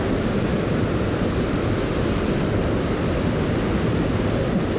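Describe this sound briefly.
Rushing water of a mountain stream: a loud, steady, even rush of flowing water with no other sound standing out.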